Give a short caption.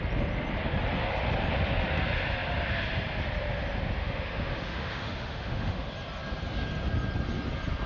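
Airbus A321neo airliner landing and rolling out on the runway: its twin turbofan engines make a steady loud rumble, with thin engine whines sliding down in pitch.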